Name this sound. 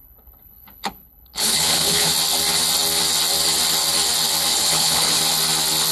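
power tool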